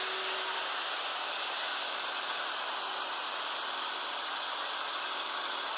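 Tracked excavator's diesel engine running steadily at idle, heard as an even hiss-like drone with a faint steady hum.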